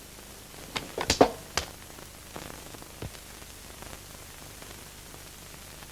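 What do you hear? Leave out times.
Steady hiss of an old film soundtrack.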